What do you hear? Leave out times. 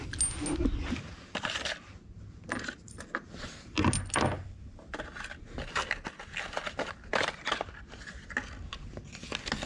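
Irregular metallic clinks, rattles and scrapes of hand tools and parts being handled while spark plugs are changed.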